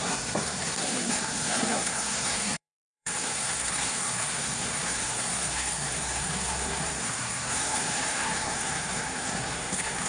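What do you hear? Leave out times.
Thick curry paste sizzling and bubbling in oil in a pot, a steady frying sound.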